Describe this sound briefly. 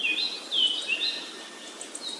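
A chorus of small songbirds singing over one another: quick high chirps and trills that overlap densely, swelling and easing in waves.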